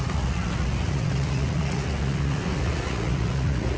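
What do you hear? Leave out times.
Steady low rumble of a vehicle engine running, with faint voices in the background.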